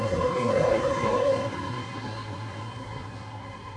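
Trenitalia Pop electric train running away along the platform track, with rumble from the wheels and a steady ringing tone through the first couple of seconds. The sound peaks about a second in, then fades as the train recedes.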